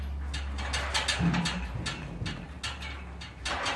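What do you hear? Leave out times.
A ridden horse moving over sand arena footing.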